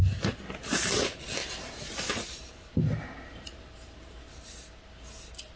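Handling noises on a calligraphy desk: a dull thump, a few soft rustles, and a second knock about three seconds in, then only faint ticks.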